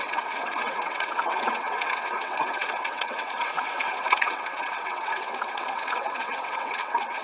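Underwater ambience picked up through a dive camera's housing: a steady hiss with many scattered sharp clicks and crackles.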